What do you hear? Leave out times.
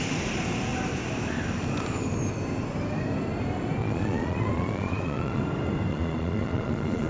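Electric train at a station platform.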